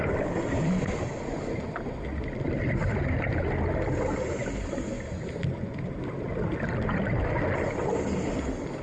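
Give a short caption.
Scuba regulator breathing heard underwater.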